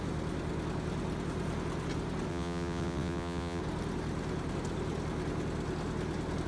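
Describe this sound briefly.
Tractor engine running at a steady speed while driving along, heard from on board; its low hum holds one pitch throughout.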